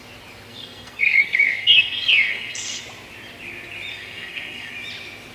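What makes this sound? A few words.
bird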